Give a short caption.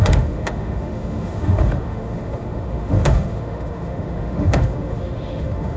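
Moving road vehicle heard from inside, a steady low rumble of engine and tyres on the road.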